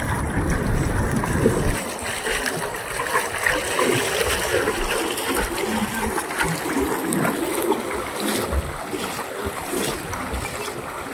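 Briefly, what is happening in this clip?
Shallow water splashing around a man's legs as he wades, dragging a cast net full of fish through it: irregular splashes over a steady wash of water noise.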